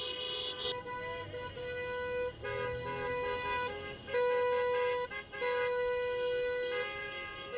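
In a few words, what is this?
car horn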